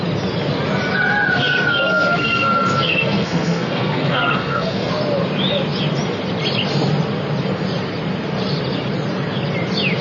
Waterfall&birds ambiance
waterfall in the woods close to a town